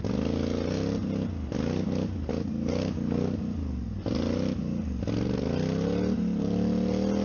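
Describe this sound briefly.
Polaris Scrambler sport ATV's parallel-twin engine under hard throttle, revs rising and falling continually with throttle and gear changes, while the machine clatters and knocks over bumps and roots.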